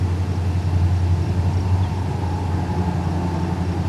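An engine idling with a steady low hum.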